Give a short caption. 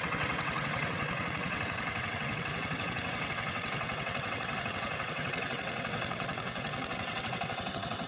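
Two-wheel power tiller's single-cylinder diesel engine running steadily with a rapid firing beat as it ploughs through wet paddy mud.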